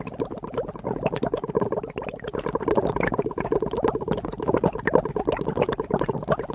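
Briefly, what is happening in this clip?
Water boiling: continuous dense bubbling full of small pops, swelling and easing in loudness.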